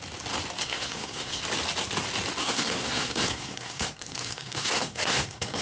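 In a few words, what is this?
plastic bag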